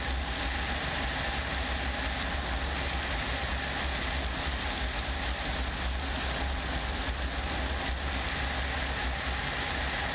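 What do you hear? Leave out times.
Helicopter in level flight, heard from a camera on its outside: a steady, loud engine and rotor drone with a strong low rumble, mixed with rushing air over the microphone.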